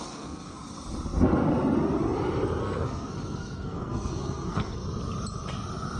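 Hose-fed gas torch hissing, then the burner under the lead-melting bathtub catches with a sudden whoomp about a second in and keeps running as a steady rushing gas flame. It gets louder again near the end.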